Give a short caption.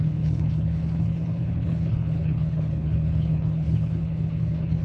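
Tractor engine running steadily under load while pulling a nine-section field harrow.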